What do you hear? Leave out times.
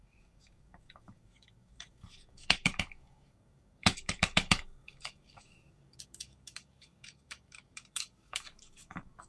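Small screwdriver and small metal and plastic pistol parts being handled: scattered light clicks and ticks as the two sight screws are worked out of a gas pistol's slide.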